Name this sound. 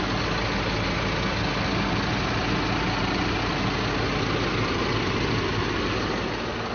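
truck engine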